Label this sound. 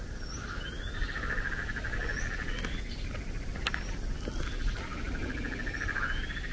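frog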